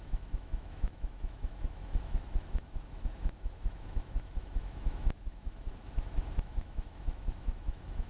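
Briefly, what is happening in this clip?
Paintbrush dabbing oil paint onto a stretched canvas on an easel.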